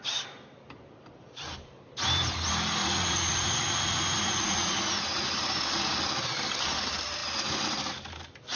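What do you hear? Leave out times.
Cordless drill with a step drill bit boring out a hole in a steel tab: a few short trigger blips.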